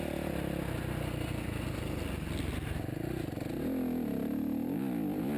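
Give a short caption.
Dirt bike engine ridden hard around a motocross track, its pitch rising and falling again and again as the throttle is opened and shut through corners and straights.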